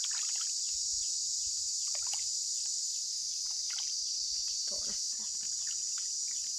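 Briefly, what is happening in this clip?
Steady high-pitched drone of insects, with scattered short bird chirps over it.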